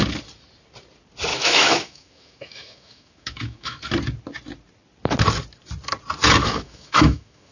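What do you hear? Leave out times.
Scattered knocks and rustles of dry sticks and dried dung cakes being dropped into a tandoor oven.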